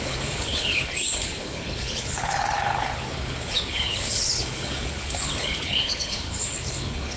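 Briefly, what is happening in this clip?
Birds chirping and calling over the steady rush of a small flowing stream.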